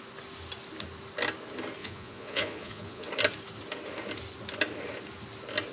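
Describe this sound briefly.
A drill running at a steady pitch while a small part is drilled through on a wood block, with many irregular clicks and knocks from the part and tools being handled.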